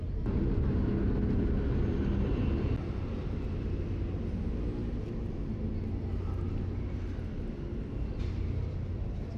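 Ambience of a station shopping concourse: a steady low rumble with indistinct voices of passers-by, louder and busier for a couple of seconds from about half a second in.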